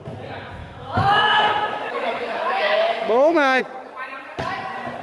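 A volleyball rally on sand: the ball is struck hard about half a second in, and men shout and exclaim over the play, with one long rising-and-falling cry in the middle. Another sharp hit on the ball comes near the end.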